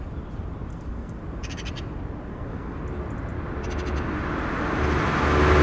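Hyundai i10 hatchback approaching and driving past close by. Its engine and tyre noise grows steadily over the last two seconds into a rushing pass-by at the end, over a low rumble. Short chirps are heard three times earlier on.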